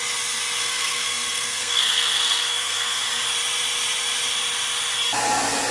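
Handheld hair dryer running steadily, blowing onto long hair wound on a round brush. A higher whine joins about one and a half seconds in.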